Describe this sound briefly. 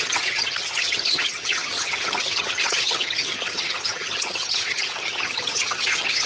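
Water trickling steadily into a small garden pond, with short splashes from a common blackbird bathing in it.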